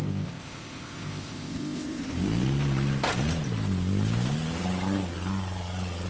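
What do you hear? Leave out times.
Off-road 4x4's engine revving up and dropping back in repeated surges, with steadier running at a lower pitch between the surges.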